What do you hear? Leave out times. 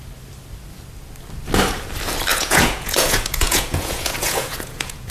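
Hands squishing and stretching a thick slime mixed with clay.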